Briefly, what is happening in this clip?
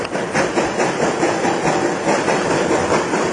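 Narrow-gauge oil-fired steam locomotive working along under steam, heard from just behind its tender.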